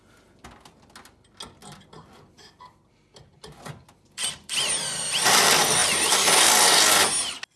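A few light clicks and knocks from handling. Then about four seconds in, a cordless drill with an eighth-inch bit spins up and drills for about three seconds, its motor whine rising and falling in pitch, and it stops suddenly.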